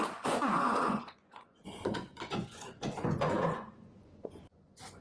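Rear driveshaft of a pickup truck being worked free of the differential pinion flange and pulled down: a run of irregular metal clunks and scraping, with a few short knocks near the end.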